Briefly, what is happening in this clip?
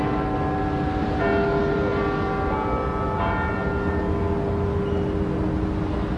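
Large tower bells ringing.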